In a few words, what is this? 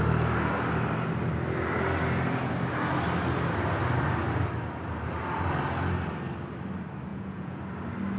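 vehicle engine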